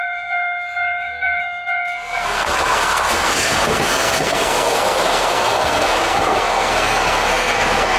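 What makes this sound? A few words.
tram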